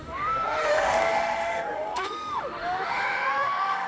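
Large festival crowd screaming and cheering, many high voices overlapping at once. About two seconds in, one voice slides up and back down above the rest.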